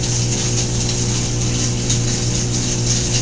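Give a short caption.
A steady low electrical hum, with fast, irregular faint clicking over it.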